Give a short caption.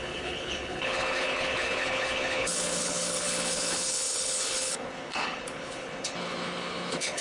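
RMC cylinder boring machine running as its boring bar bores a cast-iron cylinder.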